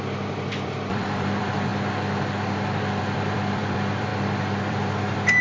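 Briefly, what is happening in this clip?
Microwave oven running a heating cycle, a steady hum.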